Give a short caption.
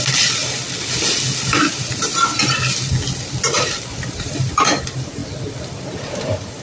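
Boiled rice frying in oil in a kadai while a metal slotted spatula stirs and tosses it, clicking and scraping against the pan at irregular intervals.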